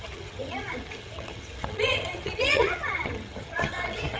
Plaza el Descanso, Valparaíso, Chile - school kids playing
Plaza el Descanso, kids from the nearby school playing and training. During daytime, the place is used as a sort of schoolyard, for breaks and exercises.
Región de Valparaíso, Chile, 26 November 2015, 16:25